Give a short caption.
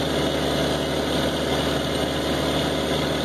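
Engine driving a pressure pump, running steadily at about half throttle under an automatic pressure controller as the pump works up toward its target pressure.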